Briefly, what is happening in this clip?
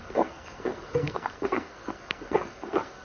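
Soft, wet mouth sounds of a wine taster working a sip of red wine around the mouth.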